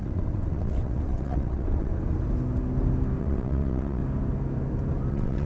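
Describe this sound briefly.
Ferrari F430's V8 engine running at low revs, heard from inside the cabin as the car rolls along slowly.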